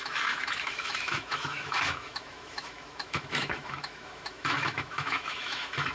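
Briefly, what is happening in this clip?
Small screwdriver blade clicking and scraping against a plastic RC-car gearbox housing as its snap-together clips are pried apart: scattered light plastic clicks and taps.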